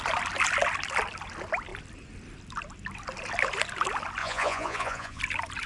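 Water splashing and trickling in irregular bunches of small gurgles.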